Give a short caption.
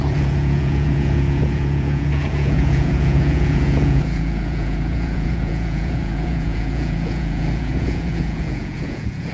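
Small boat's outboard motor running under way, with water rushing past the hull.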